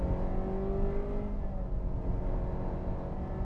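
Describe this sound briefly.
2023 Honda CR-V's 1.5-litre turbocharged four-cylinder and CVT accelerating hard from a brake-torque launch, heard from inside the cabin.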